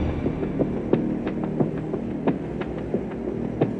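A steady low hum with sharp short clicks scattered through it, a few each second at irregular intervals.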